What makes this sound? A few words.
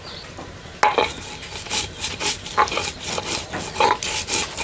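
grinding stone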